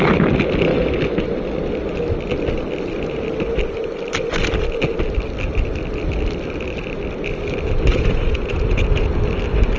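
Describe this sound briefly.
Mountainboard's large all-terrain wheels rolling over asphalt: a steady rolling rumble with a constant whine, and a few sharp clicks along the way.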